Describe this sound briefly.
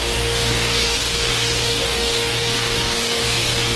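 Sonified flickering brightness of a star: a steady hiss that stands for granulation, hot gas welling up and cool gas sinking at the star's surface. A steady mid-pitched tone and a low hum run beneath the hiss.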